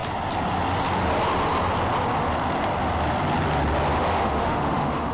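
A car driving past close by on a brick-paved street: engine hum and tyre noise swell and then ease off near the end.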